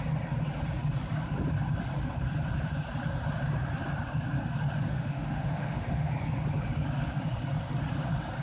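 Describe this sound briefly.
The twin General Electric F404 turbofans of an F/A-18 Hornet run at ground idle.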